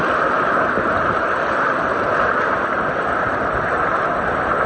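Steady rush of water churned up in the wake of a motorboat moving at speed, with wind noise.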